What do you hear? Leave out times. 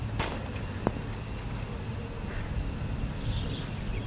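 Braided grass sling whipped through the air to throw a stone.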